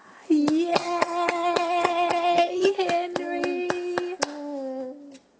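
Hands clapping steadily, about four claps a second, while a voice sings one long held "yaaay" on a nearly steady note. The clapping stops near the end, and the voice holds on a little lower for another second before cutting off.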